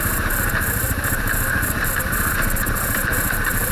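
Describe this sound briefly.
An ATV engine running steadily as the quad rides along a dirt trail, heard from a camera mounted on the machine.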